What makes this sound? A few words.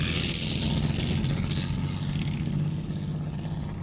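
race car engine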